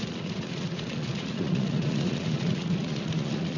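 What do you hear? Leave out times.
Heavy rain drumming on a car's windshield and roof, heard from inside the cabin, over a steady low rumble of tyre and road noise on the flooded freeway.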